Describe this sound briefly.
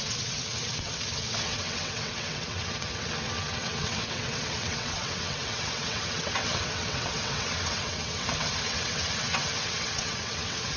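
Water spinach with garlic and red chili sizzling in a hot pan as it is stir-fried with a wooden spatula, with a few light clicks of the spatula against the pan.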